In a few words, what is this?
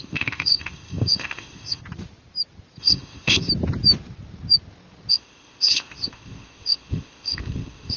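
chirping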